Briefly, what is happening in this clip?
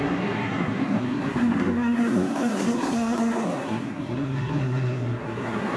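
Racing car engines running at speed, the engine pitch rising and falling several times.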